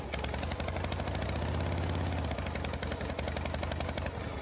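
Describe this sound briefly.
Motorcycle engine running at low speed.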